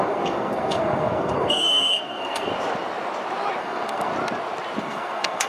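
Referee's whistle: one short, steady blast about one and a half seconds in, signalling the kickoff, heard over voices and outdoor background noise.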